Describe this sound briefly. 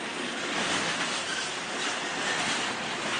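Double-stacked intermodal container well cars of a long freight train rolling past at speed: a steady rumble of steel wheels on rail, with repeated clacks as the wheels run over the track.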